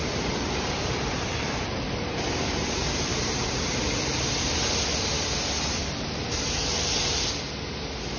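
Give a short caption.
Water spraying from an automatic underbody car-wash machine under a car.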